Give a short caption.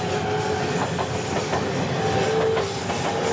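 Level-crossing warning bell ringing in a steady repeating beat.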